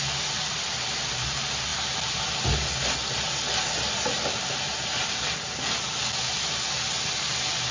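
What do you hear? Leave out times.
Shredded cabbage, carrot, capsicum and chicken stir-frying in a nonstick pan: a steady sizzle.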